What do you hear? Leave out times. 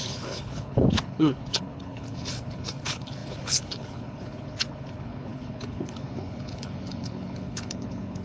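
An engine runs steadily throughout.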